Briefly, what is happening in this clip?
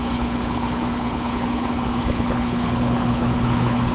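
Bryant Preferred Series 3-ton central air conditioner condenser running steadily: a low compressor hum under the rush of the condenser fan. The unit is running normally.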